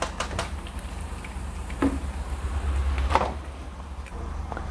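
Metal tongs and a slotted steel skimmer clinking and scraping as fried fish are lifted out of a wok of oil: a quick run of taps in the first second and one sharper knock just after three seconds, over a faint low hum.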